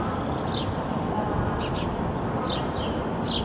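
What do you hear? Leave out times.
House sparrows chirping.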